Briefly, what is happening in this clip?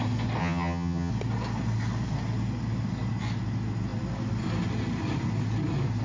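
Tracked hydraulic excavator's diesel engine running steadily at a low, even pitch.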